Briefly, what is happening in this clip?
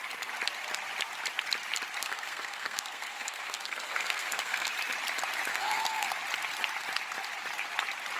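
Large theatre audience applauding steadily: dense, even clapping from a full house greeting the cast's bows.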